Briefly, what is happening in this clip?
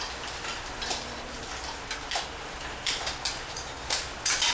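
Spoons and chopsticks clicking and scraping against the black baru bowls of a silent Buddhist formal monastic meal, in irregular light taps from many diners.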